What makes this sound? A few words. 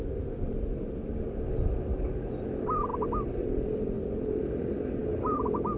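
zebra dove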